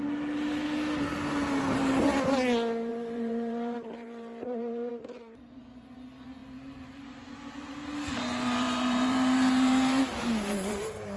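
Rally cars at full throttle passing at speed on a tarmac stage, two in turn. Each engine swells to a peak as it goes by, then drops in pitch and fades away, the second with changes of gear as it goes.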